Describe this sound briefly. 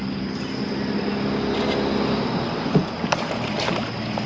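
Kayak and fishing-gear noise on the water: a steady low hum and a high steady tone.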